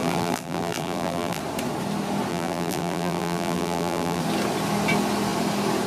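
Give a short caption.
Heavy cleaver chopping through a mud crab on a thick wooden chopping block.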